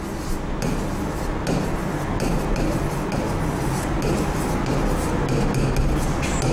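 A stylus writing on the glass of an interactive touchscreen board, making irregular sharp taps and scrapes as each stroke is drawn.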